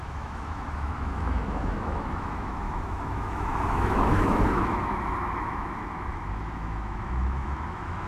Pedestrian Crossing and Fire Engine, Malvern, UK
A quiet wet day. A fire engine suddenly passes then Belle Vue Terrace returns to normal traffic, the sound of the crossing tone and general ambient audio.
I recorded this by placing my rucksack with the recorder and mics on the footpath at the base of the crossing sign and hoped something would happen.
MixPre 6 II with 2 Sennheiser MKH 8020s.
Worcestershire, England, United Kingdom, 30 September